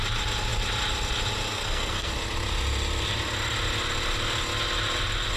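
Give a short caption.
Racing kart engine running hard, its note rising and falling as the kart accelerates and slows through corners, over a heavy rumbling wind noise.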